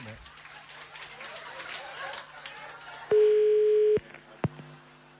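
Telephone ringback tone on an outgoing call: one steady beep of just under a second, about halfway through, as the called line rings unanswered. Faint line noise and murmur come before it, and a short click follows.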